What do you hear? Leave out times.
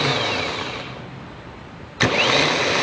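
Ford 460 V8 starter motor on a bench test, energised again and again: each time the solenoid clicks in sharply.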